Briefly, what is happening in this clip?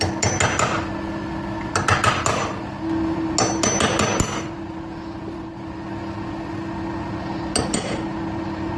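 Hammer tapping a centre punch into a scribed aluminium bar to mark hole centres.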